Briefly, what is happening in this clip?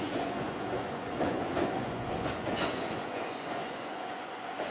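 Train wheels rolling over steel rails: a continuous rumble broken by irregular clicks as the wheels cross rail joints. A steady high whine runs under it.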